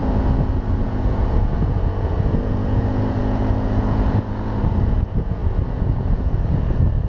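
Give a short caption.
Honda Zoomer-X scooter's small single-cylinder four-stroke engine running steadily under way.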